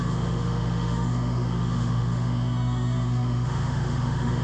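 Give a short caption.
Scag V-Ride II stand-on mower's engine running steadily while mowing grass, its pitch shifting slightly a few times.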